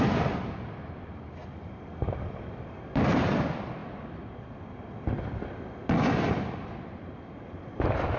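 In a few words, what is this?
fireworks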